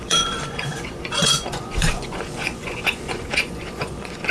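Utensils clink twice against a ceramic bowl, each with a short ring, then a duller knock, followed by soft, quick chewing of a mouthful of beef.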